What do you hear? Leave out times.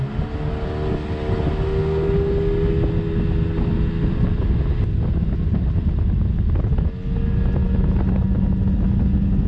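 A 30 hp tiller outboard motor running with the boat under way, its pitch and loudness stepping up several times as the throttle is opened, over a rush of water and wind.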